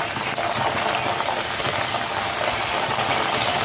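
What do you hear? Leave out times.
Raw shankha pitha dough in hot oil in a metal wok, sizzling steadily as it deep-fries; the sizzle starts as the dough goes in.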